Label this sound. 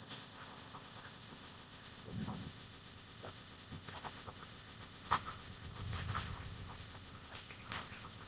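insects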